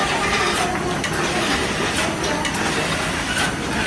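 Automatic carton film overwrapping machine running: a steady mechanical clatter from its pushers and folding mechanism, with repeated sharp clicks.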